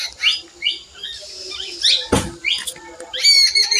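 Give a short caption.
Many small birds chirping and calling in quick, overlapping short notes, in two busy spells.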